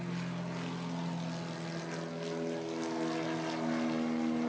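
Single-engine floatplane's piston engine and propeller at full takeoff power, a steady drone that grows louder as the plane lifts off the water.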